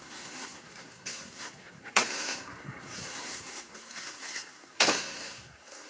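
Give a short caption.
Plastic bags of ice cubes crinkling and knocking as a dog handles them, with three sudden louder crackles.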